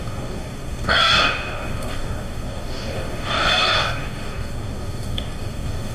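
A man breathing out hard through his mouth twice, a few seconds apart, against the burn of a superhot chili pepper he has just eaten.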